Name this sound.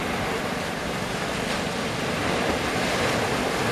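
ocean waves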